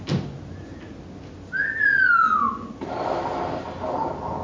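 A whistle sliding down in pitch, one call about a second long, after two sharp knocks right at the start.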